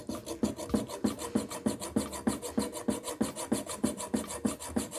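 Small fine-toothed hacksaw sawing a metal part in quick, even back-and-forth strokes, a rasp on each stroke over a faint ringing note. The blade makes little headway in the metal; its teeth are too small for cutting metal.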